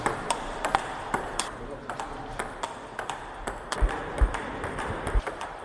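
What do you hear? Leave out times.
Table tennis rally.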